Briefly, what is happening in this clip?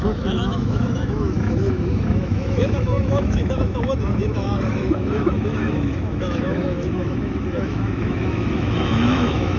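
Vehicle engines running on the road below, with pitch rising and falling as they move along, mixed with indistinct voices of people nearby.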